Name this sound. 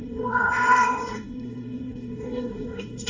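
cat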